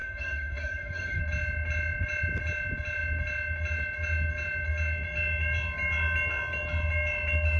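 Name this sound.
crossing bell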